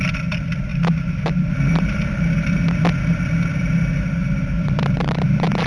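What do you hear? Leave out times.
Dodge Challenger's engine running as the car drives, heard from inside the cabin: a steady low drone.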